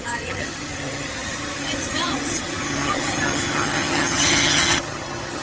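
John Deere 1025R sub-compact tractor's three-cylinder diesel engine running steadily at a constant speed, with a brief hiss about four seconds in.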